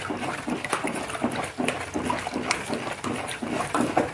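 Long plastic stick stirring a liquid soap mixture of lye, tallow, oil and alcohol in a plastic bucket: a rhythmic sloshing and swishing, about two to three strokes a second, as the batch is stirred to saponify.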